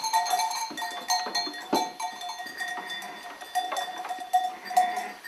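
Charollais ram walking on a tiled floor: hooves clicking and knocking irregularly, with a sharper knock about one and a half seconds in, over steady high ringing tones.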